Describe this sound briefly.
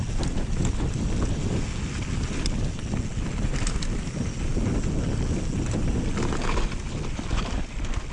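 Wind buffeting the action camera's microphone over the rumble of a Cube Stereo 160 full-suspension mountain bike's tyres on a dirt and gravel trail, with frequent clicks and rattles from the bike over bumps.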